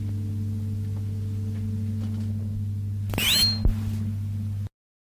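Steady low electrical hum, with a brief squeaky chirp about three and a half seconds in and a sharp click right after it; the sound then cuts off to dead silence.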